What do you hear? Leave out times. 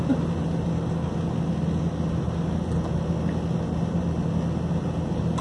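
Small electric water pump humming steadily while it fills the pipe and piezometer tubes, with the valve closed toward shutoff head.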